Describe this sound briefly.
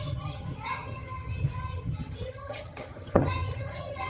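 High-pitched children's voices talking and calling out.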